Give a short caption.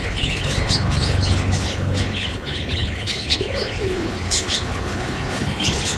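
A flock of budgerigars chattering, with many short, high chirps overlapping throughout, and wings flapping as birds move about the cage.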